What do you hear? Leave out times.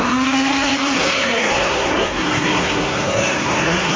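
Brushless electric motor of a 1/5-scale RC buggy running on a 6S battery, its whine rising and falling over and over as it speeds up and slows down. A steady low hum runs underneath.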